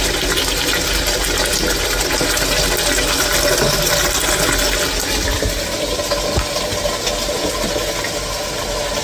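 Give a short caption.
Tomato stew simmering in a pot on the hob: a steady bubbling with many small pops over a low hum.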